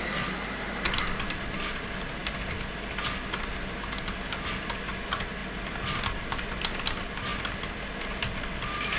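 Computer keyboard typing: irregular, fairly quiet key clicks, with a short hiss near the start and another near the end.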